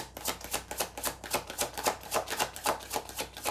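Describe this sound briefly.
A tarot deck being shuffled by hand.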